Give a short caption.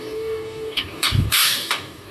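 Metal pot lid clattering as it is handled.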